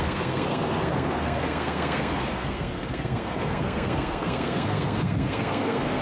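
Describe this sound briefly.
Ocean surf washing in at the water's edge, with wind buffeting the microphone.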